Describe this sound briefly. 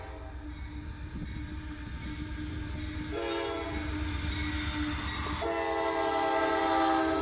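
CSX freight train's locomotive horn blowing for the grade crossing.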